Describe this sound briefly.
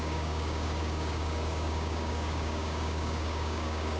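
Cessna 162 Skycatcher heard from inside the cabin in flight: its Continental O-200 four-cylinder engine and propeller running steadily as a deep drone, with air rushing past.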